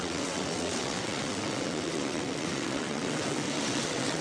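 Dirt late model race cars' V8 engines running at speed around the dirt oval: a steady, dense engine noise from the field.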